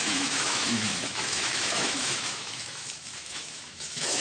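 Plastic mailers and packages rustling and being handled as they are packed into a postal sack, with a brief low vocal sound near the start.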